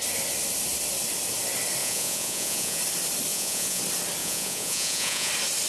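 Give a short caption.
GSI Creos PS.770 dual-action airbrush hissing as compressed air sprays paint in fine detail passes. The steady hiss breaks off briefly several times.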